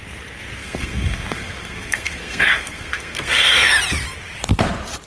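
Footsteps and handling noise from a person walking, then a door being passed through: a long rushing scrape about three and a half seconds in and a heavy thud about a second later.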